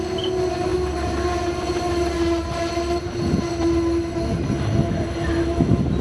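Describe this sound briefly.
Amtrak Amfleet passenger cars rolling past and slowing for a station stop, their brakes giving one steady squeal over the rumble of the wheels.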